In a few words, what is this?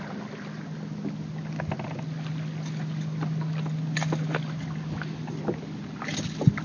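boat motor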